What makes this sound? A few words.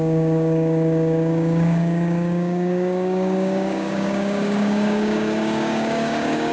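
car engine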